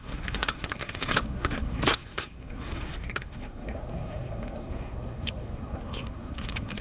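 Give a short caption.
Close-up crunching and chewing of baked potato chips.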